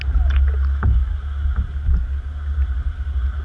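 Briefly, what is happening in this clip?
Water slapping and splashing against a kayak and its paddle blades as it is paddled through choppy water, with wind rumbling on the bow-mounted camera's microphone.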